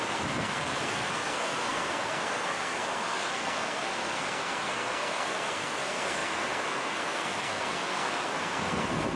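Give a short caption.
Ocean surf breaking and washing up a sandy beach: a steady rushing.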